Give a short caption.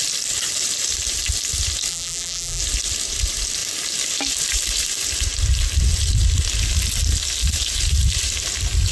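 Food sizzling and crackling in a black camp pot over a campfire as it is stirred with a wooden stick.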